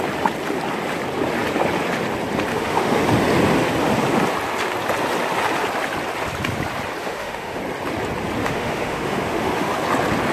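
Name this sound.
waves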